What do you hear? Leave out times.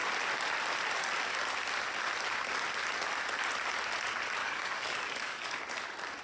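A large audience applauding.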